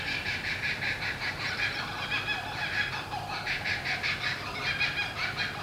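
A group of laughing kookaburras calling in chorus: a long run of rapid repeated cackling notes, about six a second, that thins briefly a little past the middle.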